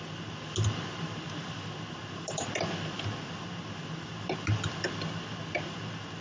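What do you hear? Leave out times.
Irregular clicks of a computer mouse and keyboard, some coming in quick pairs or short clusters.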